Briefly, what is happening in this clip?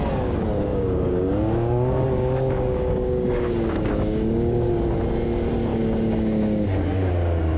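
A sand buggy's engine heard from the cockpit while driving over dunes, its note holding and wavering with the throttle.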